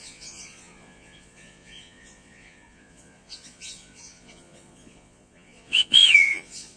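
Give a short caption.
Birds chirping in short scattered bursts.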